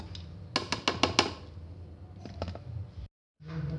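Light plastic clicks and taps as seasonings are tipped from a small plastic bowl into a food processor's plastic bowl of minced beef, in a quick cluster about a second in and a few more later. A low steady hum sits underneath, and the sound cuts out briefly near the end.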